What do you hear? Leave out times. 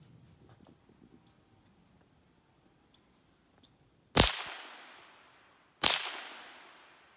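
Ruger 10/22 semi-automatic .22 LR rifle firing about eleven shots.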